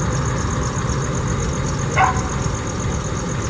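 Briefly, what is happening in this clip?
A dog barking.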